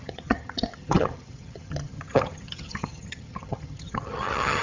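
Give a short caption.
Close-miked gulps and swallows of orange soda.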